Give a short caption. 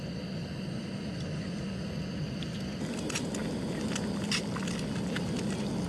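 Pork bulgogi sizzling in a hot frying pan on a camping gas stove.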